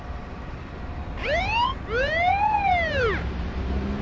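A wolf whistle: a short rising note, then a longer note that rises and falls, over a low steady rumble.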